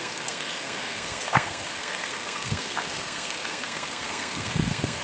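Heavy rain falling steadily in big drops, an even hiss, with a few low thumps, the longest about four and a half seconds in.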